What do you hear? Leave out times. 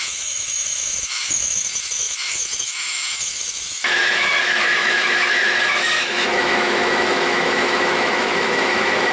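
Delta 14-inch bandsaw resawing a board of ash: a steady high hiss of the blade cutting.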